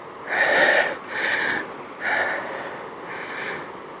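A person breathing hard and out of breath after climbing a long flight of stairs in one go: about five heavy breaths, each a short rush of air, growing fainter toward the end.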